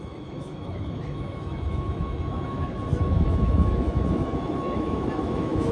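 Wengernalpbahn rack-railway train running slowly past a station, heard from a window of the train. A low rumble grows steadily louder, with a steady high-pitched tone held throughout.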